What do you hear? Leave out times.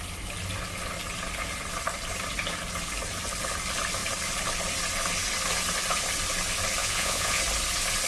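Cumin seeds, curry leaves and whole garam masala sizzling in hot oil in a cooking pot, stirred with a wooden spatula.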